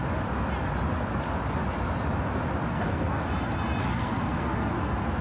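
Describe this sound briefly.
Steady city street traffic noise: a continuous wash of passing vehicles.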